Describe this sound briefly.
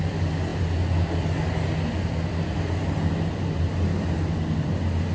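Steady low hum of self-serve car-wash machinery running, over an even hiss of water spraying in the wash bay.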